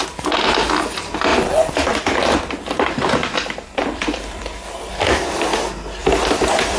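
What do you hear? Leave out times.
Hard plastic panels of a plastic locker cabinet being handled and fitted together.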